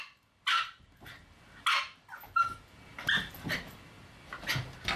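Norfolk terrier puppy barking at its own reflection in a mirror: about seven short, high-pitched yips and barks at uneven intervals.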